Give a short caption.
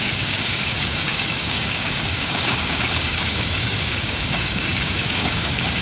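Pork chops and mushrooms sizzling in a frying pan on a camping stove: a steady hiss with faint crackles.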